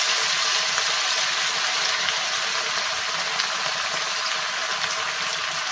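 Hot sunflower oil in a kadai sizzling and bubbling steadily as battered chicken pieces for chicken 65 are deep-fried, with small pops and crackles.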